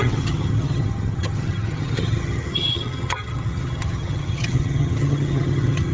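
Machete chopping into young palmyra palm fruits on a wooden block, sharp knocks about once a second, over the steady low rumble of motor vehicle engines running.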